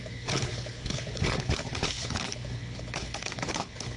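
Irregular clicks and knocks, bunched in places, over a steady low hum.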